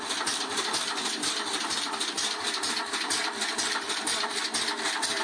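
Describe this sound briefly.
Ransomes MG crawler's single-cylinder air-cooled engine running steadily, a rapid even beat of firing pulses.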